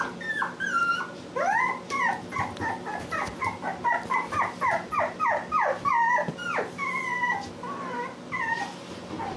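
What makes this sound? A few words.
puppy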